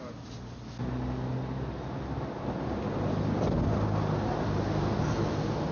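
A motor vehicle engine idling steadily, coming in suddenly about half a second in, with one sharp knock about three and a half seconds in.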